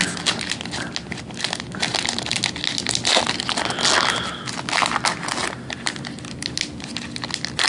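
Foil-lined Magic: The Gathering booster pack wrapper being torn open and crinkled by hand, a dense run of sharp, irregular crackles and rustles.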